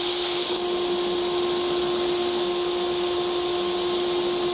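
Belt grinder running steadily: an even motor hum with one held tone and a hiss above it, with no distinct grinding bursts.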